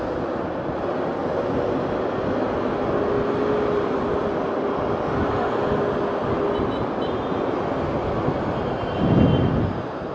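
Motorcycle riding through city traffic: its engine running at a steady pace under wind and road noise, with a steady engine hum through the first two-thirds and a brief louder swell about nine and a half seconds in.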